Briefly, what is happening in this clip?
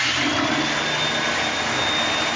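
Tankless commercial flushometer toilet flushing.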